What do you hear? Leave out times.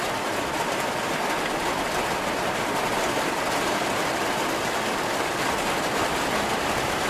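Heavy rain falling steadily: a dense, even hiss of drops with no breaks.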